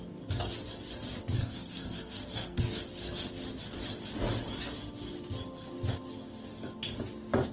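Rolling pin rolling out a ball of dough on a board: repeated rubbing strokes, about two a second, that ease off near the end.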